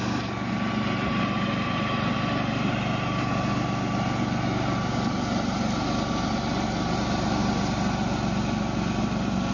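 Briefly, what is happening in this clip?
Gasoline walk-behind mower engine running steadily under load while cutting overgrown, tall grass.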